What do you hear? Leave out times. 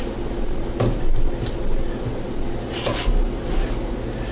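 Kitchen knife cutting russet potatoes into cubes on a plastic cutting board, with irregular knocks as the blade goes through and strikes the board.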